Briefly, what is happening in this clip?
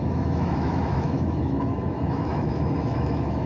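Steady engine and tyre rumble heard from inside a vehicle's cab while driving at speed on a paved highway, with a faint hum running through it.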